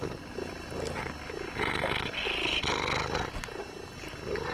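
Domestic cat purring close to the microphone in soft, even pulses. About two and three seconds in there are two louder rustling bursts as fur brushes against the microphone.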